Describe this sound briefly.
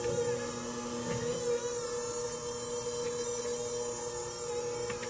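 KitchenAid hand mixer running steadily, its twin beaters working a thick dough, with a few sharp clicks along the way.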